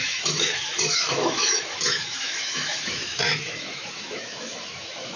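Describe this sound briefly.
Onions and parwal (pointed gourd) pulp sizzling as they fry in oil in a steel pan, with a metal spoon scraping and knocking against the pan in irregular strokes.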